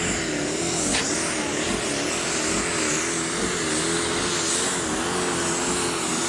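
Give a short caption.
Pro Stock pulling tractor's turbocharged diesel engine running flat out under load, a loud, steady, slightly wavering engine note over heavy rushing noise.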